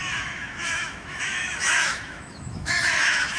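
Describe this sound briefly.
Crow cawing harshly in a near-continuous run of calls, with short breaks, while held by and fighting off an attacking goshawk.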